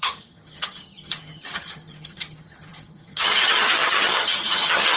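Power sander starting up and running against a boat's painted topsides, sanding back oxidized polyurethane paint: a harsh, even rasp for about two seconds near the end, after a few light knocks.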